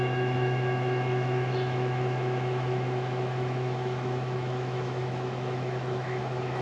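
Tibetan singing bowl, held on the palm, ringing on after a mallet strike: a low hum with several higher overtones, fading slowly.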